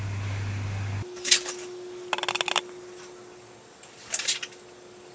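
Low electric hum of the pan-tilt camera mount's motor that cuts off suddenly about a second in. A faint steady whine follows, with three short bursts of mechanical clicking and rattling.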